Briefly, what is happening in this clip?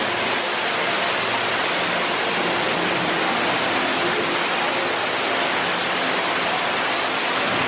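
Water rushing and falling steadily in a dark-ride boat flume's cave, a constant even roar with no breaks.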